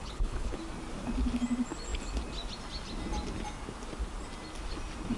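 Flock of sheep: two short wavering bleats about four seconds apart, over scattered light clinking of sheep bells.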